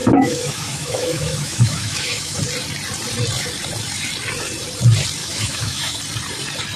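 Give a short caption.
Onion, carrot and diced red bell pepper sizzling gently in a frying pan.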